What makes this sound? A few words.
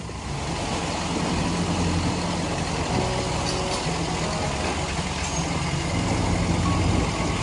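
boat engine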